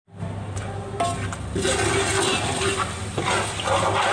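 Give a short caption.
Chicken pieces frying in oil in a metal pot, stirred and scraped with a spatula in irregular strokes, with a steady sizzle and the spatula knocking against the pot. This is the browning (bhuna) stage, with the meat cooked in oil and ground spice masala.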